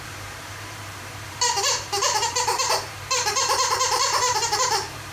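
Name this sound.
squeaky toy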